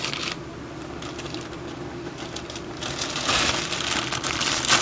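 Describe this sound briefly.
A clear plastic bag worn over the hand as a makeshift glove, crinkling and rustling as the hand moves.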